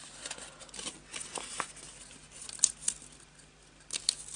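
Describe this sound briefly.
White cardstock being folded and pressed into place by hand.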